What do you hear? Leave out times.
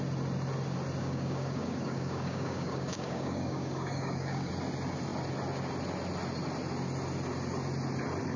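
Hydraulic excavator's diesel engine running steadily at close range: a loud, even drone, with a few faint knocks.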